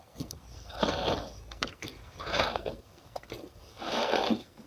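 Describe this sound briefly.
Handfuls of topsoil and washed-gravel mix scooped from a tray and dropped into a fabric pot.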